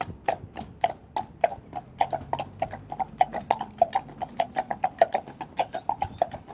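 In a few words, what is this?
horse hooves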